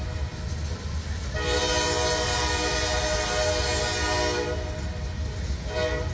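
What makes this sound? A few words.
train horn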